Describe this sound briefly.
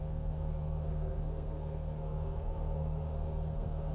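Light propeller airplane's engine and propeller droning steadily in level cruise, heard from inside the cockpit.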